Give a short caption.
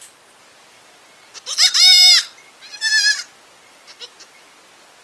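Young goat kid bleating: a series of high, quavering bleats, softer ones first.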